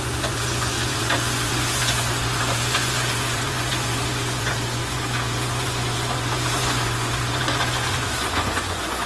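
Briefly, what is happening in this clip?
Heavy diesel earthmoving machine working, its engine note shifting in pitch as the load changes.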